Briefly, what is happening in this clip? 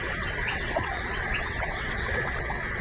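Outdoor bush ambience: repeated short bird calls over a steady high-pitched drone.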